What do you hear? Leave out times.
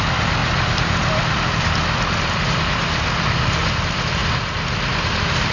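Steady outdoor hiss over a low, even engine hum from tractors working the field.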